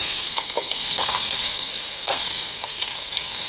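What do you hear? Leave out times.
Raw beef burger patty sizzling in hot oil on a contact grill's preheated nonstick grill plates.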